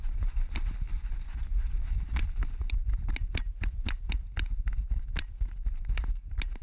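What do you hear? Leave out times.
Handling noise from a GoPro strapped to a running Shih Tzu's back: a heavy low rumble of the camera shaking and wind.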